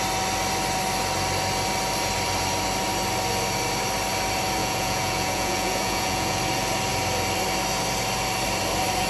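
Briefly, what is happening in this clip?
Carpet-cleaning extraction machine running steadily, an even mechanical hum with a few constant tones.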